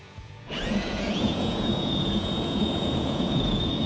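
RC crawler's electric motor and gears whining at high revs: the whine starts about a second in, climbs quickly and then holds one steady pitch, over a rushing noise.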